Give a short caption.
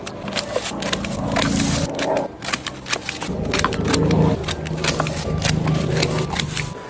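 Bypass pruning secateurs snipping through potato stems, a string of sharp clicks one after another.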